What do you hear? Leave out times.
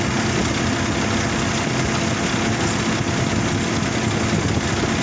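Threshing machine running steadily while threshing cumin, with a constant engine hum and the rushing whir of the machine.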